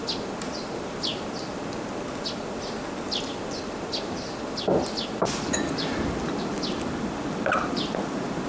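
Small birds chirping outside in a steady run of short, high chirps that fall in pitch, about two a second. A metal spoon clinks against a ceramic cup a few times from about four and a half seconds in, the loudest sounds.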